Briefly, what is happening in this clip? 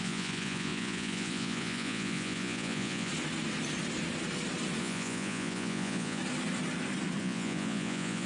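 Zunhammer slurry tanker on a Claas Xerion working a tilled field with its injector: a steady engine drone with the rumble of tyres and injector tines in the soil.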